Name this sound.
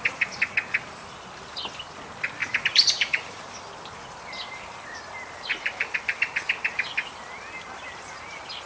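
bird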